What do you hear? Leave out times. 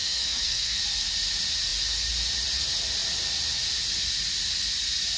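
Steady hiss of workshop background noise.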